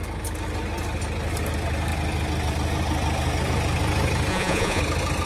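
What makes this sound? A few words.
backhoe loader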